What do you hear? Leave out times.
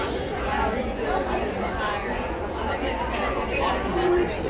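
Background chatter of many people talking at once in a large hall, a steady hubbub of overlapping conversations with no single voice standing out.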